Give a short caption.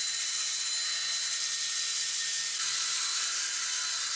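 A brass wire wheel spinning in a handheld drill scrubs rust and grime off cast-iron lathe parts: a steady high scratching over a faint motor whine, its tone shifting each time the wheel is moved or pressed harder.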